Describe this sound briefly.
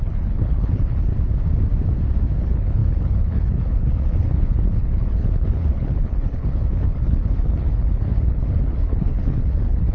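Motorcycle cruising at a steady speed: loud wind rush on the rider's camera microphone over a low, even engine and road rumble.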